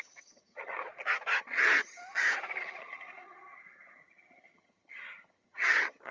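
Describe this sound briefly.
Griffon vultures giving harsh, raspy calls in short bursts.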